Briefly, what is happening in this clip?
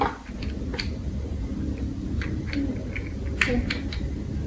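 Small plastic toy kitchen pieces being handled and set down.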